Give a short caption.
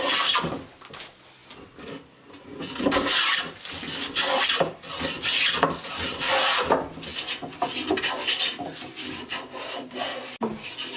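Wooden hand plane taking repeated strokes along the edge of a board, each pass a rasping shave as the blade lifts a long shaving.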